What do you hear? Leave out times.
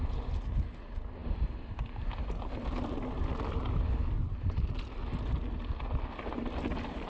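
Mountain bike being ridden along a dirt trail: wind buffets the microphone over a steady rumble of tyre noise, with frequent knocks and rattles as the bike goes over bumps.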